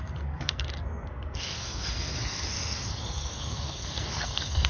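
Aerosol can of Rust-Oleum 2X Ultra Cover matte clear coat spraying: a couple of short spurts, then a steady, continuous hiss from about a second in as the clear coat goes onto the painted kayak hull.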